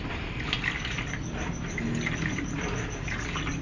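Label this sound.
coconut squeezing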